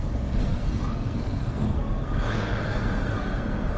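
A seated meditator's breathing, with a long breath through the nose about two and a half seconds in, over a steady low rumble.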